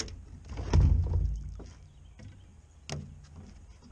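Three knocks and thumps on a flat-bottomed fishing boat's bow deck. The loudest, with a deep thump, comes about a second in, and a smaller knock near the end.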